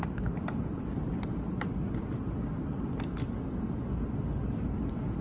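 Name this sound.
key fob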